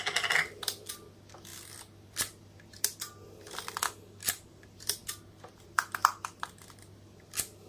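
Olympus 35 DC rangefinder's film transport being worked by hand, a short ratcheting rasp at the start followed by a string of sharp mechanical clicks. This is the rewind knob taking up the film slack and the film being wound on after loading.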